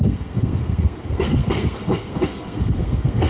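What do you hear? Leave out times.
JR Central 313-series electric train passing: a steady rumble of wheels on the track.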